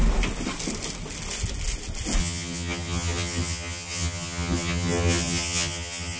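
Rustling and scattered light knocks from a handheld phone camera being moved through a fishing boat's cramped cabin, over a steady background hiss, with a few low thumps.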